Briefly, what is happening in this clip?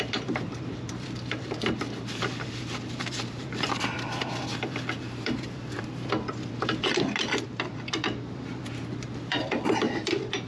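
Scattered, irregular metal clinks and clanks of hand tools and suspension hardware being handled while a truck's front strut assembly is fitted, over a steady low hum.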